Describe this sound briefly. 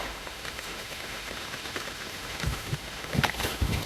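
A steady watery hiss.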